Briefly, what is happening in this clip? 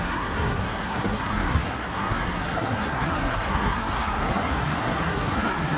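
Steady road and tyre noise heard inside a car's cabin while driving at highway speed.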